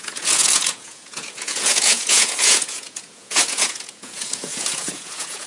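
Tissue paper in a shoe box rustling and crinkling in several short spells as it is pulled back and the shoes are lifted out.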